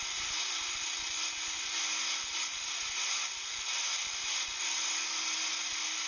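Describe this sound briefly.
Belt grinder running, with a wooden knife handle pressed against the abrasive belt: a steady sanding hiss over the machine's hum.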